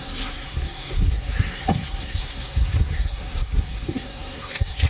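Water splashing and trickling as a baby monkey's face is washed by hand, with repeated low bumps from handling close to the microphone.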